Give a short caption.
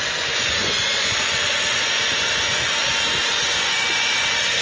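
SS-2000 electric standing-seam roof seaming machine running along the seam of a metal roof sheet. Its motor and drive give a steady whine made of several high tones that waver slightly in pitch.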